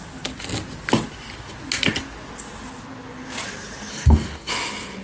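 Handling noise on a phone that is recording: a few light taps and clicks, then one louder thump a little past halfway through.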